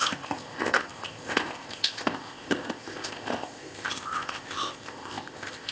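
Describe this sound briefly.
Two people biting and chewing crispy fried chicken, with many short, irregular crunches of the fried coating.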